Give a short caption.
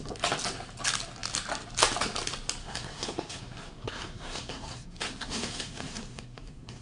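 Foil hockey card pack wrappers crinkling and tearing as packs are ripped open, with cards shuffled and handled between hands; irregular bursts of crackling throughout.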